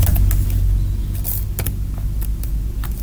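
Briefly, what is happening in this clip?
Typing on a computer keyboard: a fast, irregular run of key clicks as shell commands are entered, over a low rumble.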